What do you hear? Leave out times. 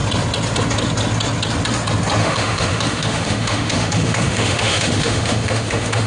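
Engine-driven peanut (groundnut) cleaning machine running.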